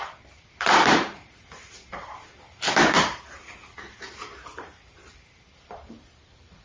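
A small cardboard box being torn open by hand: two loud tearing sounds about two seconds apart, with softer rustling of cardboard and packing paper in between.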